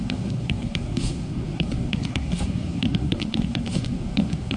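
Stylus tip tapping on a tablet's glass screen: short, sharp, irregular clicks, about three a second, as tick marks and numbers are handwritten. A faint low hum lies underneath.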